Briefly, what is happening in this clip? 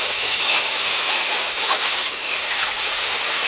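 Oxy-fuel cutting torch hissing steadily as it burns through heavy box steel.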